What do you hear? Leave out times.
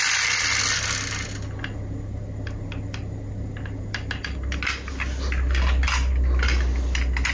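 Small clicks and taps of diecast metal model cars being handled.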